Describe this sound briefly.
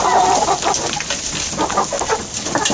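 A flock of barred rock and white leghorn chickens clucking in short, overlapping calls, with scattered sharp clicks among them.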